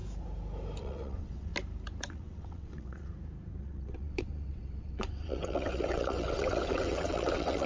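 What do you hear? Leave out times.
Water bubbling inside a Puffco Budsy water-bottle bong as a hit is drawn through it. It comes in several bursts.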